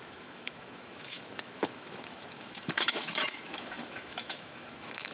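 Metal trace chains and harness hardware clinking and jingling as a draft-horse team's traces are hooked to the doubletree of a disc harrow. A run of sharp, ringing clinks begins about a second in.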